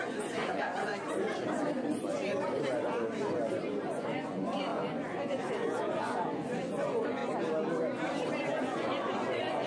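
Chatter of a roomful of people talking at once: many overlapping conversations in a steady hubbub, with no single voice standing out.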